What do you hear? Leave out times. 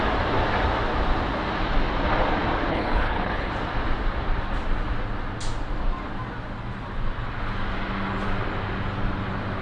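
Airbus A400M's four turboprop engines and propellers running on the runway.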